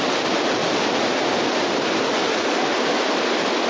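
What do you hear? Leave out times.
Ocean surf breaking on the shore.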